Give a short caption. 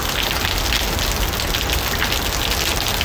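Heavy rain pattering and splashing on a wet surface: a steady dense hiss of countless drop impacts, with occasional low rumbles underneath.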